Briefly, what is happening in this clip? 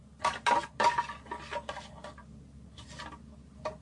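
Metal spoon clinking and scraping in a plastic container of dressing and against small dishes while chillies are spooned out: scattered light clicks.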